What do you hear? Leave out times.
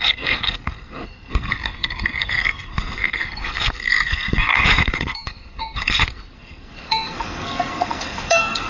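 A cow's muzzle right against the microphone, sniffing and mouthing it.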